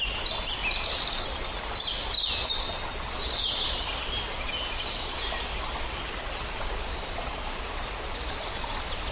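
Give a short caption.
Birds chirping and calling in several clusters of short notes over a steady hiss of outdoor ambience.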